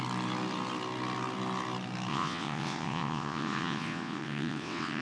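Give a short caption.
Engines of 570-class UTVs running in an off-road race, over a steady droning hum.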